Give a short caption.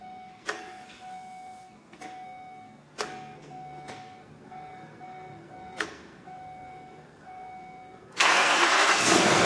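A vehicle warning chime beeps steadily with a few clicks.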